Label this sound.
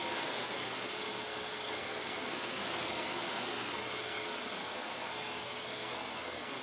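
vacuum cleaner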